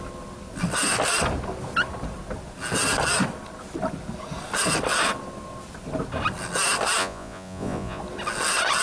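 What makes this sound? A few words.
fishing reel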